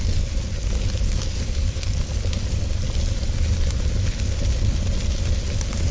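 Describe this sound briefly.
Wood fire burning in a fireplace: a steady hiss of flames with scattered sharp crackles and pops from the logs, over a constant low rumble.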